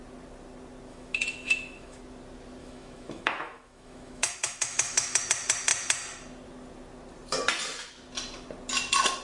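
Metal measuring spoons clinking against a stainless steel mixing bowl, with a quick run of about a dozen light taps about four seconds in, like a spoon being knocked on the bowl to empty it, and a few more clinks near the end.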